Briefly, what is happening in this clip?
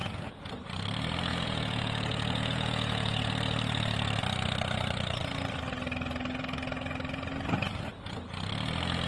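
Tractor diesel engine running and idling steadily.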